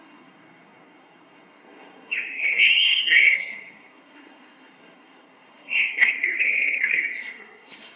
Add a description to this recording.
Sound of a blackbird singing in my yard, the sound of my cat who meows on the rooftop, the distant noise of people entering the building, sound of dual-tone siren away. Zoom H4N + ME66 Shotgun